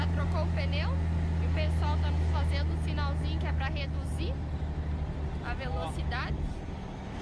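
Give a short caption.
Scania 113H truck's 11-litre six-cylinder diesel droning inside the cab while driving on the highway.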